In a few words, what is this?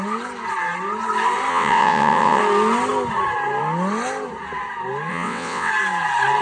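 sports car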